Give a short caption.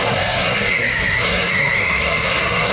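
Brushless motors of an FPV racing quadcopter whining, their pitch rising and falling with the throttle over a low rumble of wind, heard from the drone's onboard camera.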